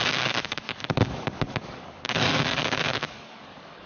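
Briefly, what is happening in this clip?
Hermes 196-shot compound firework cake firing.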